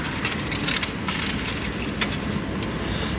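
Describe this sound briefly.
Aluminium foil burrito wrapper crinkling in a series of short, sharp rustles as it is handled and peeled back, over a low steady rumble.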